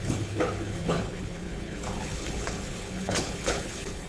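A metal spatula stirring mashed potato filling in a steel kadhai, giving a few short scrapes and knocks against the pan, the loudest two near the end, over a faint sizzle from the mixture in the hot oil.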